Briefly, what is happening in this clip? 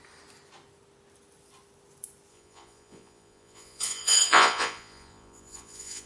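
Steel hand reamer twisted by hand inside the plastic tail-boom socket of a model helicopter, scraping and clicking as it cuts out broken carbon fibre to enlarge the hole. It comes in short strokes with a few louder scraping spells, over a faint steady hum.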